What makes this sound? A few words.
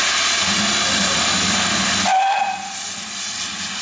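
steam locomotive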